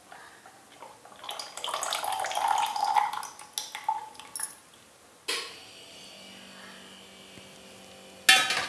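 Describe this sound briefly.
Homemade herbal hair oil pouring from a steel bowl into a glass jar.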